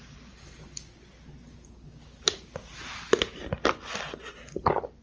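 Water sipped and swallowed quietly from a plastic water bottle. From about two seconds in comes a run of sharp clicks and crinkles, close to the microphone, from the plastic bottle and cap being handled with fingernails, mixed with wet mouth sounds.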